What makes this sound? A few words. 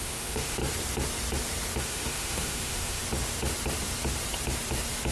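stylus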